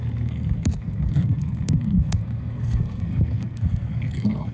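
Muffled underwater sound picked up by a camera under the sea: a steady low drone with many scattered sharp clicks and crackles.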